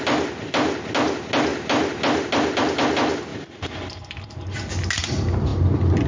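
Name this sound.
pistol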